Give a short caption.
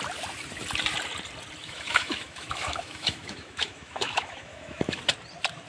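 Water splashing and trickling as a woven bamboo fish trap is handled in a shallow muddy channel, with scattered clicks and knocks throughout.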